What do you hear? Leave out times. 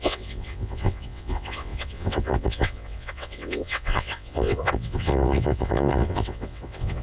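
Muffled underwater sound through a GoPro's waterproof housing.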